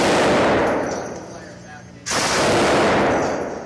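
Machine gun firing two loud bursts of automatic fire, each about a second long, the second starting about two seconds in. After each burst the echo of the indoor range dies away.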